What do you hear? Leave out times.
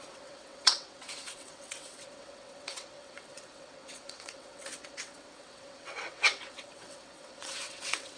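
Plastic spatulas scraping and tapping icy, half-frozen soda sherbet on the chilled metal plate of a Hapi Roll ice cream roll maker.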